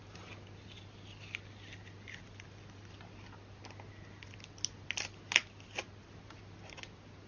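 Sellotape being carefully pulled off and handled: scattered small clicks and crackles, with a cluster of louder sharp snaps about four and a half to five and a half seconds in, over a faint steady hum.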